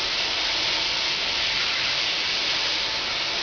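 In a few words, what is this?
shower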